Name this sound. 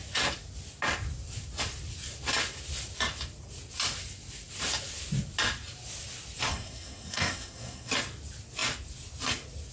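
hand tool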